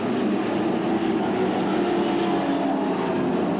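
Stock car engines running on the track, a steady drone with several wavering pitched tones.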